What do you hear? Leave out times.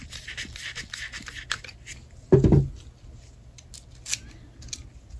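Screwdriver turning a small screw down into the thin steel cover plate of a vintage ratchet head.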